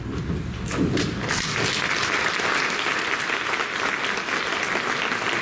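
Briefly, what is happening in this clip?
Audience applauding.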